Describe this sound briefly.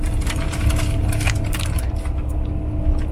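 Cabin noise of a moving bus.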